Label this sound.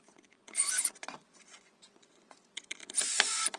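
cordless drill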